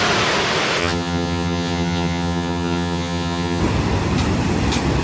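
Ocean surf washing onto a beach, a steady rushing noise; about a second in it changes to a lower, rumbling surf with a few faint clicks.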